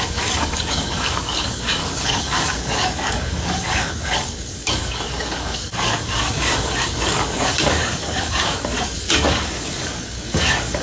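Scrambled eggs and maguey flowers being stirred in a stainless steel frying pan with a metal utensil, over a soft sizzle of frying. Three sharp clicks of metal on the pan, the last and loudest about three-quarters of the way through.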